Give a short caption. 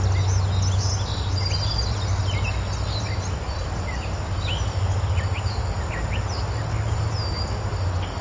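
Outdoor ambience of insects trilling in a steady high tone with a regular pulsing, scattered short bird chirps, and a low steady hum underneath.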